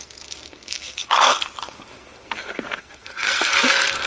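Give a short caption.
Toys being pulled out of the bedding of a wire rat cage: rustling and crinkling.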